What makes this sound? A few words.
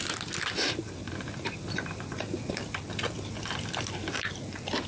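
chewing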